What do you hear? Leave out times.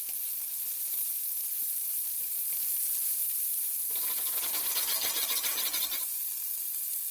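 Flour-dredged chicken pieces frying in hot oil in a stainless steel skillet.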